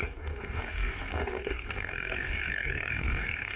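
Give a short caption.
Steady rumble of wind and riding noise on a camera carried on a single-speed cyclocross bike being raced over rough ground.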